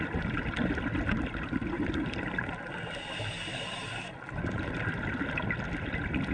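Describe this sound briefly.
Scuba diver breathing through a regulator underwater.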